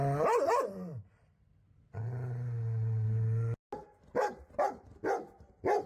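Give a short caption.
Rottweilers growling and barking: a low steady growl broken by a single loud bark.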